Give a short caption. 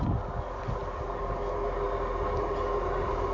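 Class 158 diesel multiple unit approaching the station, its steady engine and rail noise slowly growing louder as it nears.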